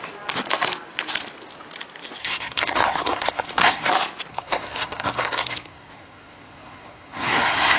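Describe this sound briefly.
Cardboard and plastic packaging being handled and opened by hand.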